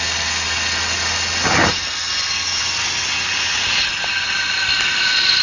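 Homemade aeolipile (Heron's steam engine) running: a steady hiss with several thin high whistling tones. About one and a half seconds in, a short puff is heard and a low hum stops, while the hiss and whistling go on.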